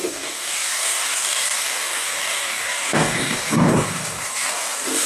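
Red lentils and berbere frying in oil in a non-stick pan: a steady sizzle, with a wooden spoon stirring and scraping through them. Two louder bumps come a little past halfway.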